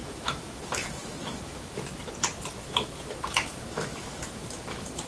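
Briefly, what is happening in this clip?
Close-miked chewing of a chicken wing.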